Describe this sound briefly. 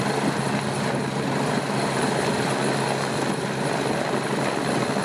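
Rescue helicopter hovering and hoisting a rescuer on its winch cable.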